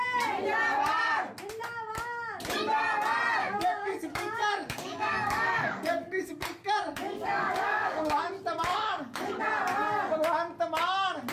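A group of women singing Punjabi boliyan (folk verses) together to steady rhythmic hand-clapping.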